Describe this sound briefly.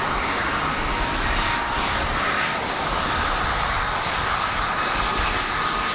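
Airbus A330-300 airliner's twin Rolls-Royce Trent 700 turbofan engines on final approach, a loud, steady jet noise with a whine that slowly falls in pitch as the aircraft passes.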